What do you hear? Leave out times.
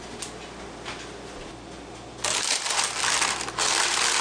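Parchment paper crinkling and dried beans rattling as the parchment full of baking beans used as pie weights is folded up and lifted out of a blind-baked pie crust.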